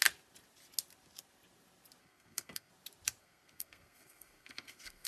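Scattered light clicks and taps of cardstock pieces being handled and pressed down onto a card on a work surface, with the loudest cluster just after the start.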